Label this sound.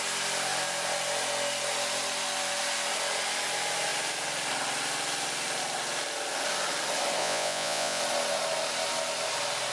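reciprocating saw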